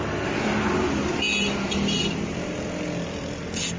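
Air-hose chuck clicking onto a motorcycle tyre valve and compressed air hissing into the tyre, with a few short, sharp hisses of escaping air as the chuck shifts, over a motor running steadily underneath.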